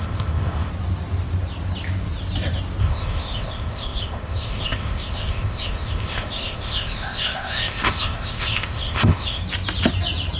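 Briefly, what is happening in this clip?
A kitchen knife cuts banana blossom on a wooden chopping board, with scattered sharp knocks as the blade meets the board.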